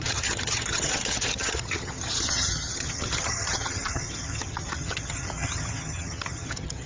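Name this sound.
cookware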